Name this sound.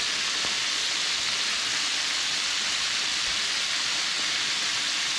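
deep frying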